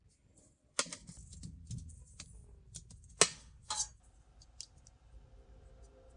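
A handful of faint, scattered clicks and clinks as a screwdriver tightens a metal hose clamp on a hose fitting, the sharpest about three seconds in, with near silence between them.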